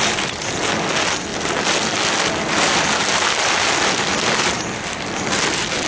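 Plastic courier mailer bag crinkling and rustling in the hands as it is pulled open and a product in a clear plastic wrapper is taken out, with irregular crackles throughout.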